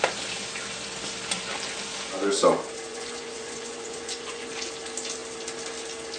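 Breaded squirrel pieces frying in hot oil in a cast-iron pot: a steady sizzle with scattered small crackles over a faint steady hum. About two and a half seconds in, a man makes a brief vocal sound.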